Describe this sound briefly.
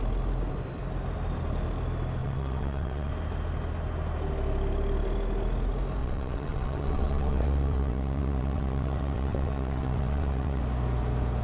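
Cat 140H motor grader's diesel engine running under load, its note rising and falling a few times as the load changes. A thin high whine drifts up and down in pitch above it.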